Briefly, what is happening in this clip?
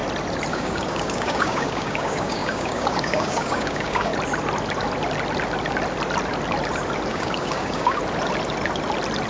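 Whitewater river rapids rushing over rocks: a steady, unbroken wash of moving water with small splashes all through it.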